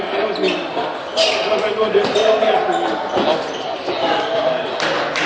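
Table tennis balls clicking irregularly off tables and bats at several tables in a large, echoing hall, over steady background chatter of voices.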